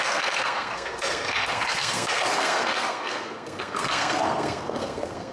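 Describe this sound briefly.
Steel tie-down chain rattling and clanking as it is pulled through the eye of a metal coil and dragged across the flatbed trailer deck, with knocks of links striking metal.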